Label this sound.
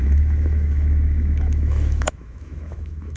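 camera shutter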